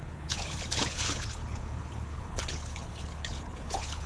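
A small sheepshead splashing and thrashing at the water's surface as it is reeled up alongside a kayak, in several bursts of splashing.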